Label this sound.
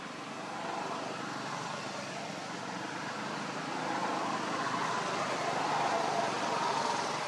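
ambient noise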